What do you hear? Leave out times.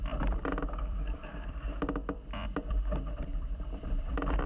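Water rushing and spraying along the hulls of a Nacra 17 catamaran sailing fast under spinnaker, with uneven splashes and slaps, over a steady low wind rumble on the microphone.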